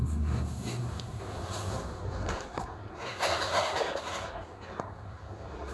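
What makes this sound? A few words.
motor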